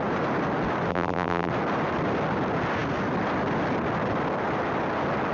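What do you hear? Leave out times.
Loud, steady wind rush over the microphone from riding a motorcycle at speed, with road noise mixed in.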